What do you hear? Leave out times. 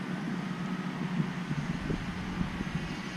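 Small electric RC speedboat's motor whining as it runs on the water.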